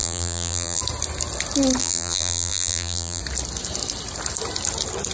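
Water running in a thin stream from an outdoor garden tap, splashing onto the plants and pot below, with scattered drips.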